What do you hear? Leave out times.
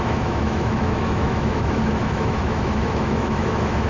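Steady drone of ship engines, with a constant hum running through it, as a harbour tug works close alongside a large ship.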